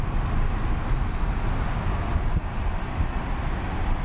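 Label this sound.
road noise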